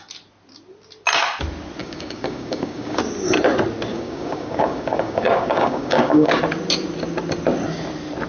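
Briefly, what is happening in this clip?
Scattered small clicks, taps and scrapes of a screwdriver working on a brass pipe fitting.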